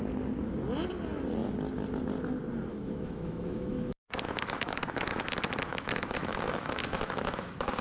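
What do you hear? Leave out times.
Several motorcycle engines running, their revs rising and falling.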